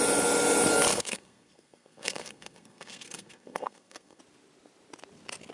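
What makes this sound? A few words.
power tool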